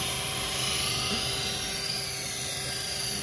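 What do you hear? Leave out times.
Motor-driven grinding wheel grinding a steel scythe blade: a steady, loud rasping hiss over the wheel's motor hum.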